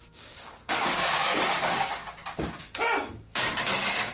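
A man letting out rough, wordless roars of rage in three bursts, a long one from about a second in and two shorter ones near the end.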